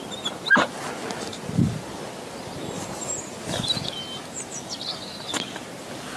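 A dog gives one short, sharp bark about half a second in, followed by a soft low sound; otherwise quiet, with a few faint high chirps.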